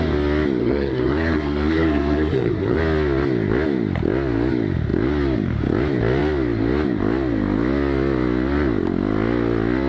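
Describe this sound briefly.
Dirt bike engine heard close up from a camera on the bike, revving up and down over and over as it is ridden along a dirt trail, its pitch rising and falling with throttle and gear changes.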